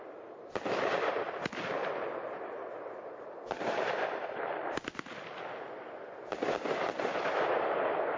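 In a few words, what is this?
fireworks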